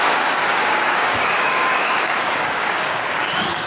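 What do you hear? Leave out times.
Tennis rally on a hard court.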